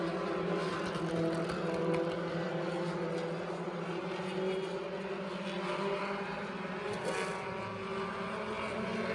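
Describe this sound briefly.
A pack of pure stock race cars running laps on an oval track, several engines running together, their pitch rising and falling as the cars pass.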